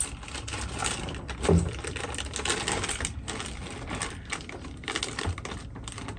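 Crinkling and crackling of a small clear plastic bag as fingers pick at it and pull it open, in a run of small rustles and clicks, with one louder thump about one and a half seconds in.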